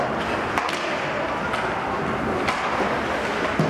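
Ice hockey play: skates scraping the ice and scattered sharp clacks of sticks on the puck, about one a second, over a steady rink noise.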